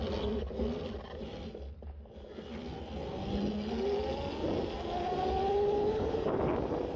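A 1500 W electric bike's motor whines while riding over rough ground off-road, its pitch rising several times in the second half as it speeds up. There is a thump near the end.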